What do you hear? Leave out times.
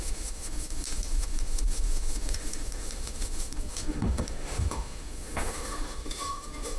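Chunky glitter shaken from a shaker bottle, rattling and pattering in a dense run of tiny ticks onto paper and a Mod Podge-coated stainless steel tumbler, with a few louder clicks.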